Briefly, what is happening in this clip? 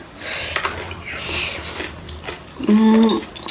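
Forks and spoons clinking and scraping on ceramic plates as two people eat noodles, with slurping.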